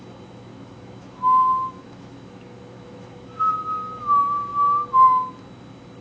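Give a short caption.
A person whistling a tune in four short phrases of clear stepped notes.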